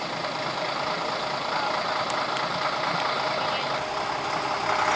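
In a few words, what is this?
truck engine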